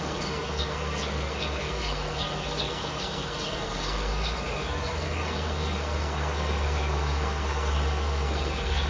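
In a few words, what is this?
bird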